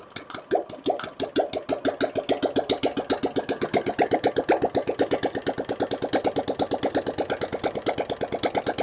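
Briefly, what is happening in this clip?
Royal Enfield Classic 350 single-cylinder engine running at raised revs.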